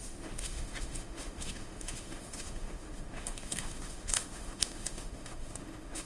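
Close-up chewing and wet mouth sounds of people eating soft, saucy food with their hands: irregular smacks and clicks, with fingers squishing through gravy.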